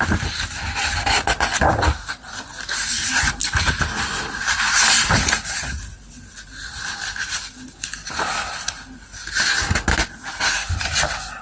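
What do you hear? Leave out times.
Pages of a large hardcover book being turned by hand: stiff paper rustling and flicking in short, uneven spells, with a few sharper page snaps.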